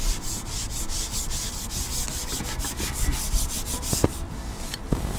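A carbon fishing pole being drawn back to land a hooked fish, rubbing and scraping in a quick steady rhythm, about six strokes a second. The rubbing stops about four seconds in, followed by a couple of light clicks.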